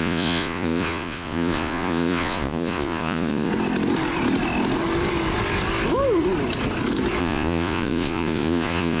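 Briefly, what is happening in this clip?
Yamaha YZ250 two-stroke dirt bike engine being ridden.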